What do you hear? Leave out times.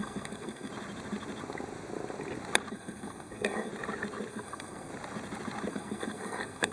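Muffled underwater water noise picked up by a submerged camera.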